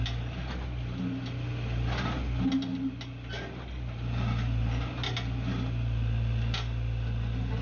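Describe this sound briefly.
Caterpillar backhoe loader's diesel engine running steadily while the rear digging arm works a trench in the road.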